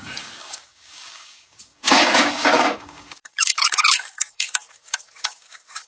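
Bundles of multi-coloured telephone wires and their connectors being pulled out of a sheet-metal equipment chassis. About one and a half seconds in there is a loud scraping rustle, then a run of irregular light clicks and clinks as the wires and plugs knock together.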